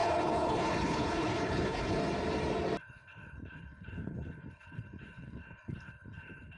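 Freight train's boxcars passing close by, a loud rumble of wheels on the rails with several steady high tones over it. About two and a half seconds in it cuts off abruptly to a quieter mix of wind noise and steady ringing tones that pulse about twice a second.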